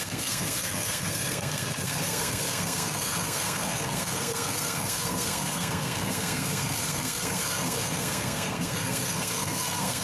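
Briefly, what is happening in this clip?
Electric ice-shaving machine running, its rotating blade shaving a block of ice: a steady grinding noise over a low motor hum.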